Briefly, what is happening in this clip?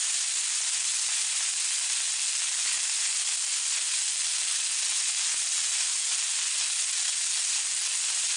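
Thick steaks sizzling in hot oil in a frying pan, a steady loud hiss.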